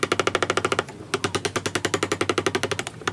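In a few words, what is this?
power chisel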